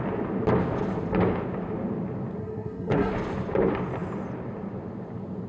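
Artillery fire: four sharp booms in two pairs, one pair near the start and one about three seconds in, each trailing off in a rumbling echo.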